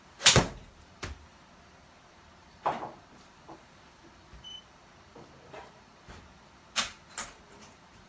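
A golf iron striking a ball off an artificial-turf hitting mat: one sharp crack of impact about half a second in, then a smaller knock. Lighter knocks and clicks follow later, two of them close together near the end.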